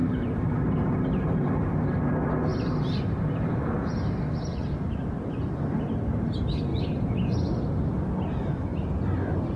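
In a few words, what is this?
birds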